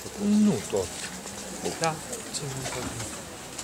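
People's voices close by in a crowd, mostly indistinct; about half a second in, one voice holds a short low note that then drops away, followed by a few shorter falling sounds.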